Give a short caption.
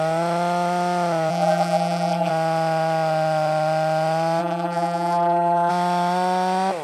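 Ported Echo CS-355T 35cc two-stroke chainsaw at full throttle cutting through sugar maple.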